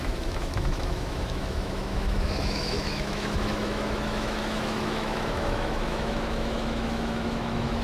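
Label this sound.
SUV engine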